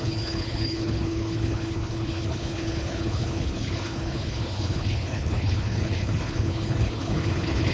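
Double-stack intermodal container cars rolling steadily past, their wheels rumbling on the rails. Over this sounds the steady ring of a Griswold/RACO mechanical crossing bell, which fades a little midway and comes back near the end.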